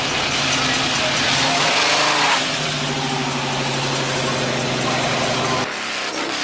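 A car engine running steadily, with voices in the background. The sound changes abruptly about six seconds in.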